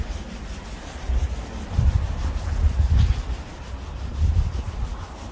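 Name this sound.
wind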